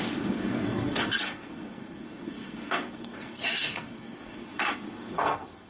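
Kitchen clatter: several separate clinks and knocks of dishes and cutlery, spread unevenly over a few seconds. A steady rushing noise underneath cuts off about one and a half seconds in.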